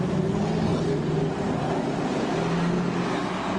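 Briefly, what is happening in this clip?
A line of sports cars pulling away one after another, each engine revving up and climbing in pitch as it accelerates past.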